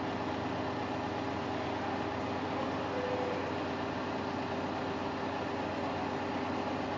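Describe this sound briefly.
Liebherr LTM 1220-5.2 mobile crane's diesel engine idling steadily.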